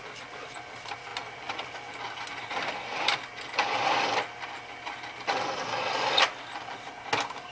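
Drill press running with a countersink bit chamfering the edge of a drilled hole in a metal bar, taking off the sharp edges. Two loud stretches of cutting, about three and a half and five and a half seconds in, over a steady machine hum with scattered clicks.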